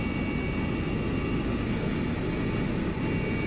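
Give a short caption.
Steady cabin noise inside an airliner in flight.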